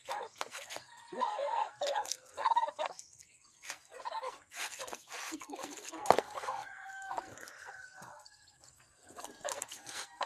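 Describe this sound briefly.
Lundicap chickens clucking and calling in short, irregular bursts, with some crowing, while a young rooster is handled. Scattered brief rustles are heard among the calls.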